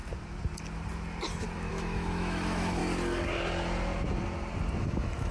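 A car driving past, its engine hum and tyre noise swelling to a peak about three seconds in and then fading. Wind rumbles on the microphone near the end.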